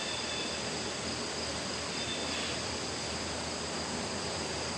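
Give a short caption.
Steady high chirring of insects.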